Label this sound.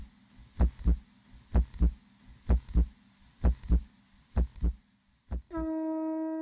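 drum, conch trumpet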